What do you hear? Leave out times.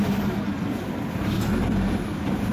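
Hidromek backhoe loader's diesel engine running under load, its pitch rising and falling as it works.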